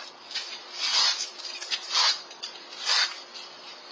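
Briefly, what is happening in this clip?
Broom sweeping a concrete patio.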